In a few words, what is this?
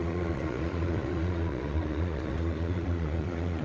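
metro train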